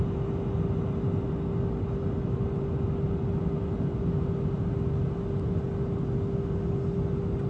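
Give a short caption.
Jet airliner cabin noise heard at a window seat over the wing: the steady rush of the engines and airflow.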